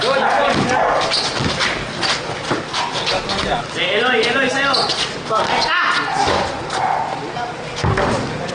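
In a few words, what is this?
basketball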